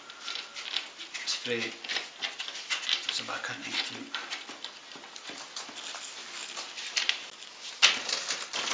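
Light metal clicks and handling of an adjustable wrench on the brass flare nuts of an air conditioner's copper refrigerant pipes, under low, indistinct talk, with a brief louder noise near the end.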